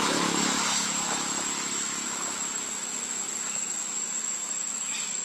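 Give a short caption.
Steady, high-pitched insect drone.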